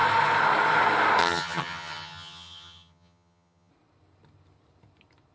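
Handheld immersion blender running in a pot of broccoli cream soup, its motor whirring steadily as it purées. About one and a half seconds in it stops with a knock and the motor spins down, falling in pitch and fading over the next second.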